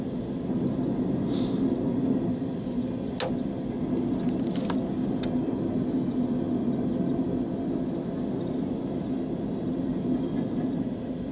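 Steady low rumble of a loaded BNSF coal train rolling past, with one sharp click about three seconds in and a couple of faint ticks soon after.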